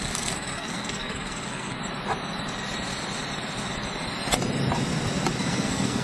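Steady background rumble. About four seconds in, a sharp click from a canister gas stove's piezo igniter, then the burner catches and a louder low roar of the gas flame continues.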